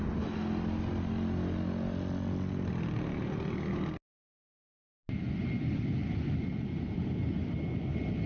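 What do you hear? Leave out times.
CFM56-7B turbofan engines of a Lion Air Boeing 737-900ER running loud as the airliner rolls along the runway, with strong wind buffeting the microphone.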